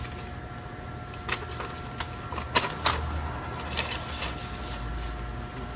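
Rustling and crackling of dry plant stalks being handled, cut and pulled, with scattered sharp snaps, the loudest pair about two and a half seconds in, over a low steady rumble.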